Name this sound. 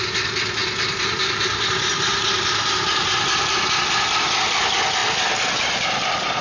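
miniature train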